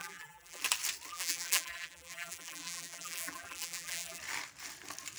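Plastic courier mailer bag crinkling and rustling as it is pulled open and handled, with a few sharp crackles.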